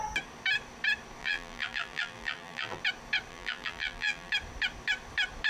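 Wooden box turkey call being stroked by hand, a steady run of short, sharp turkey yelps at about three to four a second.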